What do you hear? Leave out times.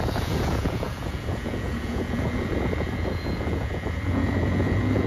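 Bajaj Pulsar 250 motorcycle engine running under way, with wind noise on the microphone.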